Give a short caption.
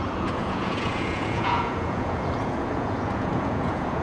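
Steady distant rumble of outdoor urban background noise.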